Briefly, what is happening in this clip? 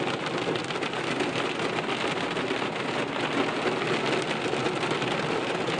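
Heavy rain drumming steadily on a car's roof and windscreen, heard from inside the cabin.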